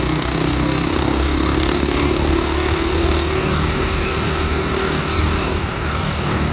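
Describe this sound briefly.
Honda Dream underbone motorcycle's small single-cylinder four-stroke engine running while riding, its note shifting up and down several times as the throttle changes.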